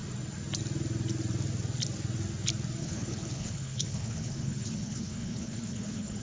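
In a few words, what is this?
road traffic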